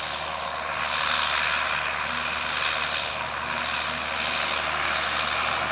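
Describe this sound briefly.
John Deere 6910 tractor's six-cylinder diesel running steadily while it pulls a Kuhn GF 8712 rotary tedder through hay, the tedder's spinning tines adding a rustling hiss.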